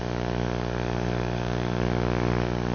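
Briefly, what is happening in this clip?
Multirotor drone propellers and motors humming steadily.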